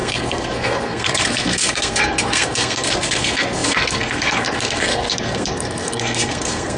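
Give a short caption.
Plastic food pouch crinkling and rustling as it is opened and handled.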